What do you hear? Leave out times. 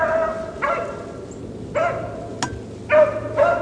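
Beagle baying while running a rabbit's trail.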